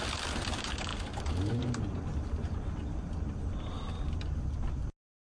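Car driving on a highway as picked up by a dash cam mic inside the cabin: road noise and a low engine rumble. A louder hiss in the first two seconds settles to a steadier rumble, which cuts off suddenly about five seconds in.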